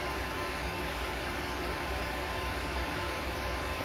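Steady, even hiss with a faint low hum and a thin steady tone, unchanging throughout: background noise with no welding arc burning.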